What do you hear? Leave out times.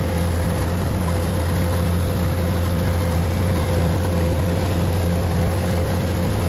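Kubota DC105 rice combine harvester running steadily under load, its diesel engine and threshing machinery making a continuous low drone with a constant higher whine.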